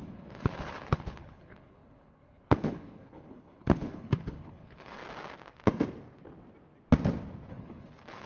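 Professional aerial firework shells bursting overhead: about seven sharp bangs at irregular intervals of one to two seconds. Each bang is followed by a hiss that fades over a second or two.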